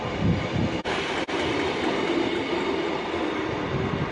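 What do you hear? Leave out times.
Class 158 diesel multiple unit running past at close range.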